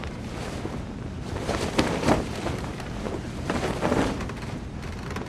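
Blanket and bedding rustling as a person lies down on a bed and pulls the cover over himself, loudest in two spells about one and a half and three and a half seconds in, over a faint steady low hum.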